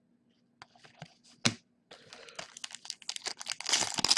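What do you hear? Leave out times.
Hand-opened Upper Deck hockey card pack: its plastic wrapper is torn and crinkled.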